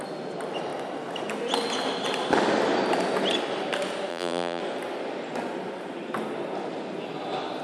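Table tennis ball clicking off bats and table during a rally, at an uneven rhythm, over a steady background murmur of the hall.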